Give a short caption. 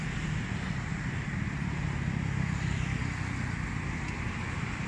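Steady road-vehicle noise: a continuous low rumble of engine and tyres with a hiss over it.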